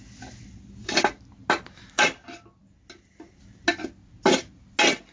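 A hammer striking a screwdriver held against an aluminium Honda valve cover, knocking a part out of it: six sharp metallic hits in two groups of three, about half a second apart.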